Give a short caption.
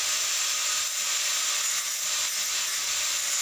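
A few knocks.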